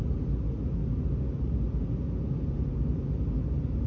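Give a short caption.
Steady, loud low rumble of an Airbus A319-131 heard from inside the cabin: its IAE V2500 engines and the airflow, holding an even level with no rise or fall.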